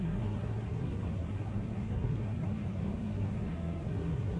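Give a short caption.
Sling 4 light aircraft's Rotax 914 turbocharged flat-four engine and propeller droning steadily in cruise, heard from inside the cabin.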